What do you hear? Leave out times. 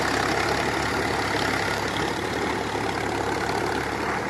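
Powertrac Euro 50 tractor's diesel engine running steadily at about 1500 rpm under load, driving a 6-foot rotavator in low third gear through flooded mud.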